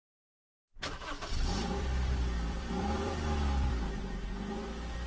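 A car engine starting about half a second in, then running with a steady low rumble while it is revved up and back down twice.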